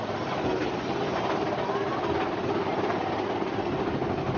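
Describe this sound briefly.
Big Thunder Mountain Railroad mine-train roller coaster running along its track: a continuous loud rattle and clatter of the wheels and cars.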